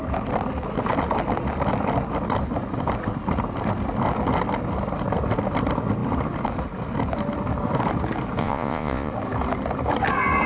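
Toy train rolling along its floor track with the camera riding on it: a steady rattling rumble with frequent sharp clicks. About ten seconds in, a few steady high tones join.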